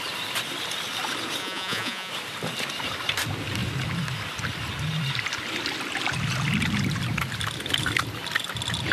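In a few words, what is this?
wind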